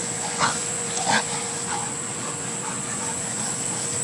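A dog making two short vocal sounds, under a second apart, in the first second and a half, followed by a few fainter ones.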